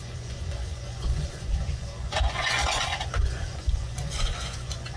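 Scissors and a cardboard eyeshadow palette being handled, with a short burst of clicking and rustling about two to three seconds in, as the scissors are taken up to cut the palette's seal.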